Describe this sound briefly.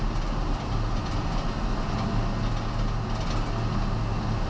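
Vermeer tracked surface excavation machine cutting through hard rock.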